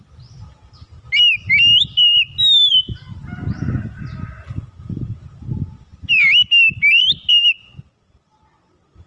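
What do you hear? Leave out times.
Oriental magpie-robin singing.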